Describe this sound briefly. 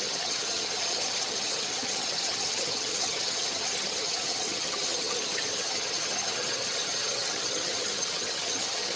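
Insects calling.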